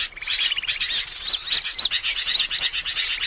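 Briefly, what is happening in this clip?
Bird-lure recording: a dense chorus of many small songbirds chirping, whistling and calling over one another almost without pause, busy like a bird market.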